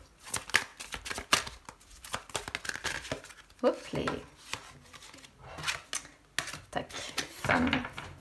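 Oracle cards handled in the hands and laid on a table: the deck is shuffled and sorted, and cards are slid out and set down. This gives many short, crisp card clicks and snaps at an uneven pace.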